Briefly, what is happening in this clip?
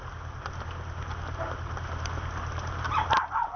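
Rain falling and pattering, with sharp drops tapping now and then close to the microphone.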